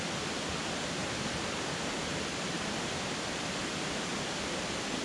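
Steady rush of a river running over rapids.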